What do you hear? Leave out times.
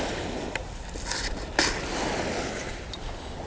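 A sand scoop digging and scraping into beach sand and gravel again and again, while a Minelab Equinox 600 metal detector gives a few short beeps at two points.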